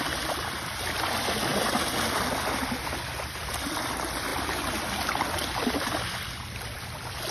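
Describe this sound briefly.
Small waves lapping and washing in over a pebble beach in gentle, uneven surges.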